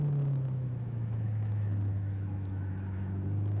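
Nissan S13 Silvia drift car's engine running under steady throttle, heard from trackside as a low, even drone; its pitch drops slightly about half a second in and then holds level.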